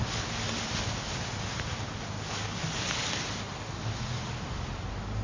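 Nylon hammock fabric rustling as it is unfolded and spread out by hand, in a fairly even hiss with a few louder swishes, over a steady low background noise.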